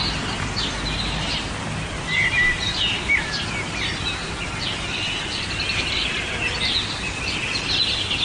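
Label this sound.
bird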